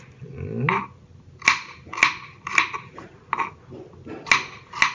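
Kitchen knife chopping shallots on a wooden cutting board: a series of sharp knocks, about seven, spaced half a second to a second apart.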